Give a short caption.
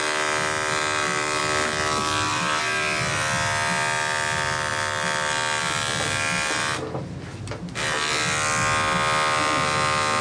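Electric dog grooming clipper running with a steady pitched hum as it cuts through the dog's coat.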